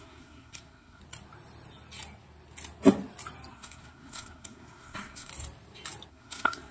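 Small kitchen knife slicing finely through a rolled colocasia (taro) leaf held in the hand: faint crisp cuts at irregular intervals, about two a second, with one louder click about two and a half seconds in.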